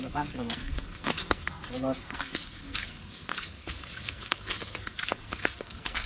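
Footsteps on a dirt path strewn with dry leaves, an irregular run of short clicks and scuffs as people walk, with brief faint voices near the start and again about two seconds in.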